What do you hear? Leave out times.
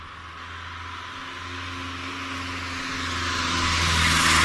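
Car approaching on the road.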